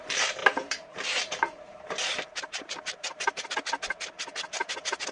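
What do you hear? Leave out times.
Socket ratchet clicking in quick runs of strokes, with light metal scraping, as a rusted nut on an exhaust flange is turned.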